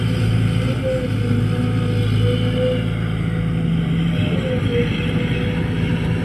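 JCB JS200SC excavator's diesel engine running steadily while the machine swings its boom round, with a slightly wavering higher whine over the engine note.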